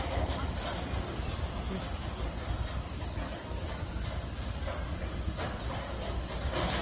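Hanging wire-shelf swing on metal chains rattling and knocking as monkeys scuffle on it. There are a few short clatters about half a second to half a second in and again near the end, over a steady high hiss.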